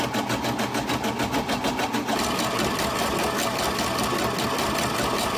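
Computerized embroidery machine stitching lettering onto fabric in a hoop, its needle running in a rapid, even rhythm. The sound grows louder and fuller about halfway through.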